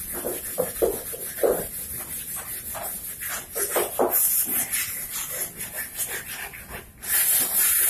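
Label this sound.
hiss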